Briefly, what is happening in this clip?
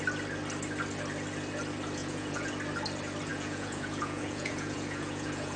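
Aquarium water trickling and dripping: irregular small plinks and ticks over a steady low hum.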